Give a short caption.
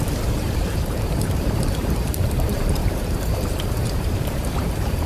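Steady rushing noise like rain or pouring water, heaviest in the low end, with scattered faint clicks.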